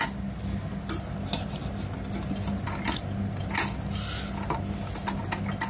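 Scattered light clicks and taps of fingers working a wire back into a rice cooker's plastic housing, the sharpest click a little before three and a half seconds in, over a steady low hum.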